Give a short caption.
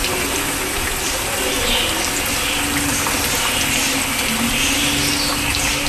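Marinated fish pieces deep-frying in hot oil in an iron kadai: a steady sizzle with many fine crackles.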